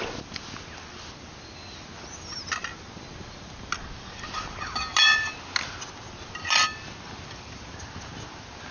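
Metal utensils clinking against metal cookware while soup is ladled from a pot into bowls: a few light taps, then two loud ringing clinks about a second and a half apart.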